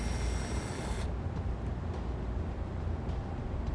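Cordless drill/driver spinning a 10 mm socket to loosen the mirror's mounting nuts: a high-pitched whir that stops abruptly about a second in. A low steady hum continues under it.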